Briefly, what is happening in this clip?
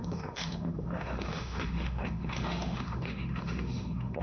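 Close-miked mouth sounds of eating spaghetti in tomato sauce.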